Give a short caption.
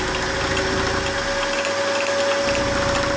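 Milling machine spindle with a 6 mm ball-nose end mill cutting 6082-T6 aluminium.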